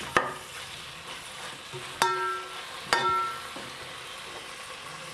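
Metal spoon stirring fried omena (Lake Victoria sardines) with onions and tomatoes in an aluminium pot, clinking against the pot four times with short metallic rings, the last two ringing longest, over a steady sizzle of frying.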